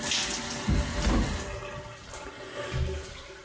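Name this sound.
shower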